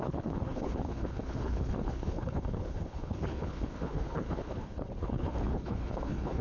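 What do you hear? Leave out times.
Vehicle engine and road noise from a moving vehicle on a hill road: a steady low rumble with rough, fluctuating noise on top, and wind buffeting the microphone.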